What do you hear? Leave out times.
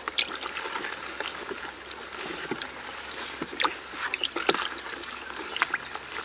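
Wooden stick stirring a bucket of fermenting nettle macerate: swirling, sloshing liquid with irregular knocks of the stick against the plastic bucket.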